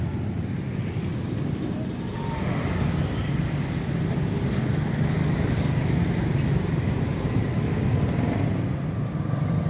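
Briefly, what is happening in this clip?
Steady road traffic noise from passing cars and other motor vehicles, with no clear sound of a train or crossing bell standing out.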